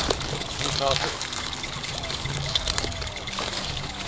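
Rustling and crunching of dry grass and brush as a person walks and a dog noses through it, a steady crackly noise with scattered small clicks.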